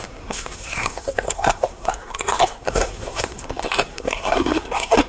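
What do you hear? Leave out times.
Hard, clear ice cubes being crunched between the teeth.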